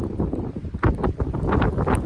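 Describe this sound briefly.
Strong gusty wind buffeting the microphone.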